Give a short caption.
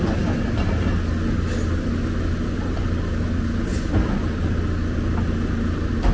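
Hyundai excavator's diesel engine running steadily.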